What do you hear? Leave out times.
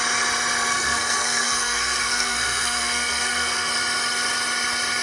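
Compressed-air motor of a pilot ladder winch running steadily at an even pitch, with a hissing whine over a steady hum, as it lowers the ladder.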